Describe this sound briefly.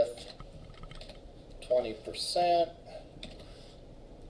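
Computer keyboard typing: a run of light key clicks.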